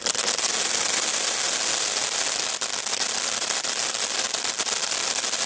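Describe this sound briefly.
Brothers 'Little John' 200 g firework fountain spraying sparks with a dense, continuous crackle.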